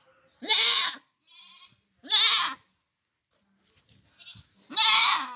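A goat bleating three times, each a loud quavering call about half a second long, with a fainter call between the first two. The cries are those of a doe in labour with her first kid.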